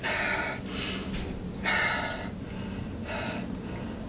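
A man breathing audibly between sentences: about five soft breaths in and out, with a faint steady low hum underneath.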